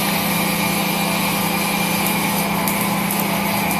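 Hydraulic drive of a remote-controlled tracked tank-cleaning robot running with a steady hum as its maneuvering arm raises the sprinkler head.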